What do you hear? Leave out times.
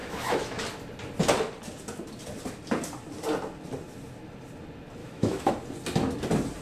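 Handling of recyclables: cardboard milk cartons and empty milk cans being sorted and packed into a woven plastic bag and a cardboard box, with irregular rustling, scraping and light knocks and clinks.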